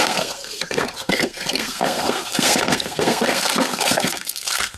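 Plastic shrink-wrap crinkling and tearing as it is stripped off a cardboard trading-card box, with dense crackling and rustling that goes on as the box is opened and handled.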